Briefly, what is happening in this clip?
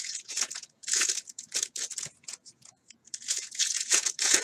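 Foil wrappers of 2018 Topps Series 2 baseball card packs being torn open and crinkled one after another.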